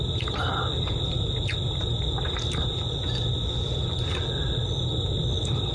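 A faint, steady, high-pitched chorus of night insects trilling without a break, over a low steady hum, with a few faint clicks.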